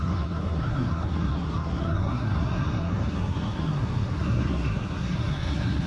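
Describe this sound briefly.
Honda Valkyrie F6C's flat-six engine running on the move as heard from the rider's seat, with wind noise, its note stepping up and down with throttle and gear changes, among a group of other motorcycles. A siren wails in the background at times.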